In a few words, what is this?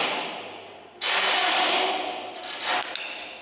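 clicker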